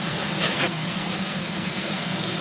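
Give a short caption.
Media-blasting nozzle hissing steadily as it blasts medium-grit glass media at a bare steel car body shell.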